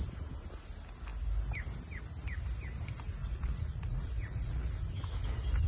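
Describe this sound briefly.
Steady high-pitched drone of insects in the trees, unbroken throughout.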